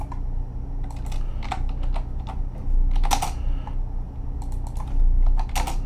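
Computer keyboard typing: scattered, irregular key clicks, two of them noticeably louder, over a steady low hum.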